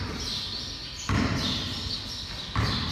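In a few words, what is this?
basketball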